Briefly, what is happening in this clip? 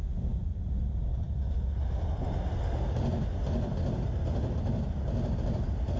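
Vande Bharat Express, an electric multiple-unit train, passing close by at speed.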